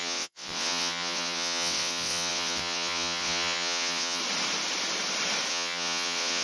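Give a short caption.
Hardraw Force, a single 30 m waterfall running low in a dry spell, pouring into its plunge pool: a steady rushing hiss of falling water.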